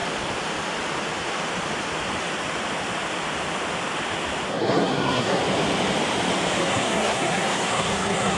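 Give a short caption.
Small Appalachian mountain stream cascading over rocks: a steady rush of water.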